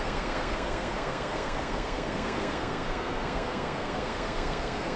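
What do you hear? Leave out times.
Atlantic surf breaking continuously on a sandy beach: a steady wash of waves that swells and eases slowly.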